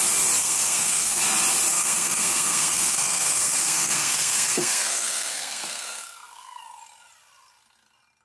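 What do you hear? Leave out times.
Corded circular saw cutting through a thick wooden board in two runs.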